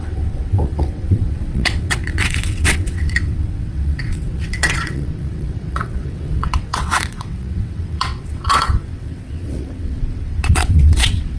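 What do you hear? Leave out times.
Plastic toy fruit cut apart with a plastic toy knife: short tearing sounds as the Velcro-joined halves pull apart, among scattered plastic clicks and taps as the pieces are picked up and set down. A low rumble lies underneath throughout.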